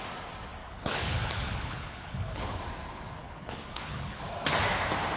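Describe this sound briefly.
Badminton racket strings smacking a shuttlecock during a rally.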